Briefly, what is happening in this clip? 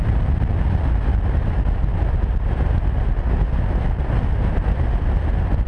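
Steady low rumble of wind and road noise from an Audi TT-S cruising at motorway speed, heard from a camera mounted on the outside of the car behind a foam wind cover. It holds even throughout, with no revving or gear changes.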